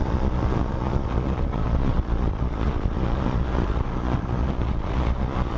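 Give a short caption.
A motorcycle engine under way, its pitch rising and falling with the throttle through the bends, under heavy wind noise on the bike-mounted microphone.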